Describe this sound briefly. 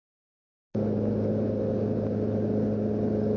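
Twin turboprop engines of a Short Skyvan droning steadily, heard inside the cabin, mixed with wind rushing through the open rear door.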